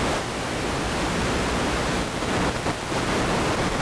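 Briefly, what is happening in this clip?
Steady loud rushing noise with a constant low hum under it, from the airborne Multiplex EasyStar 2 RC plane: airflow and its electric pusher motor running at cruise. The rush dips briefly a few times.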